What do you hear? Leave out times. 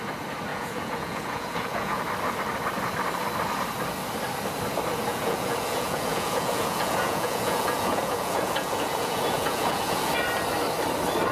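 Ffestiniog Railway narrow-gauge steam train running in past the platform: the locomotive's steam hiss and the clatter of wheels on the rails build to a peak as the engine passes.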